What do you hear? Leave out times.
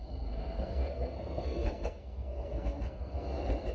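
Yellow articulated city tram passing close by on street-running track: a rumble of steel wheels on the rails builds as it approaches, peaks with a series of sharp clacks as the bogies roll by.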